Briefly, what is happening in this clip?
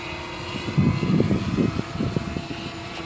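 Engines of radio-controlled model racing airplanes whining steadily overhead.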